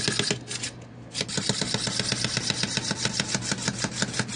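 Clockwork wind-up Rowlet toy running, its spring-driven mechanism clicking rapidly and evenly, about ten clicks a second, as it hops on a wooden tabletop. The clicking breaks off briefly about half a second in, then starts again.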